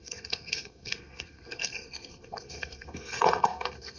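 Small gift packet being opened by hand: light rustles and clicks of packaging, with a louder burst of handling about three and a half seconds in.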